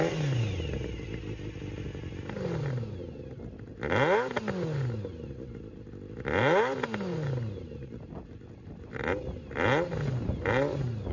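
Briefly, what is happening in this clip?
Kawasaki Zephyr χ's air-cooled inline-four through an RPM 4-into-1 aftermarket exhaust.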